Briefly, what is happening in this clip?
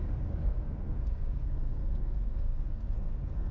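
Steady engine and road rumble of a Škoda Octavia heard from inside the cabin while it drives along a winding road.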